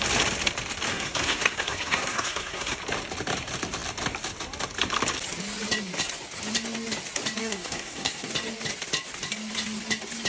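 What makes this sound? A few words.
concrete pump hose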